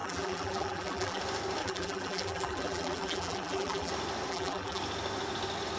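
Lathe running under power while a large boring bar takes a roughing pass inside a model diesel engine's crankcase casting. It makes a steady mechanical hum with one constant mid-pitched tone.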